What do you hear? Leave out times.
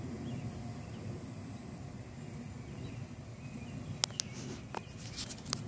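Outdoor ambience: a steady low rumble.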